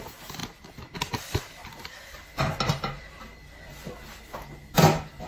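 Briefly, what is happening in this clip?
Light kitchen handling sounds.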